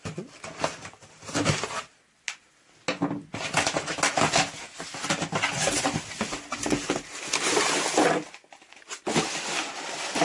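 Cardboard box being opened by hand: flaps pulled apart, rubbing and scraping, in irregular handling noise with two short pauses, one a couple of seconds in and one near the end.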